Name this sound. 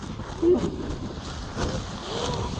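voice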